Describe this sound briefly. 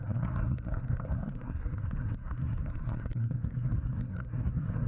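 Mountain bike riding over dirt track and forest singletrack: a steady low rumble of tyres and wind, with many small rattles and knocks as the bike jolts over bumps. A brief higher whirring rises over it now and then.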